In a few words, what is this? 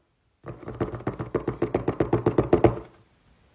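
paint marker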